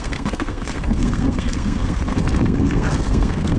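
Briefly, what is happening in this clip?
Mountain bike ridden along a dirt trail: a steady rumble of tyres over the ground, with frequent knocks and rattles from the bike.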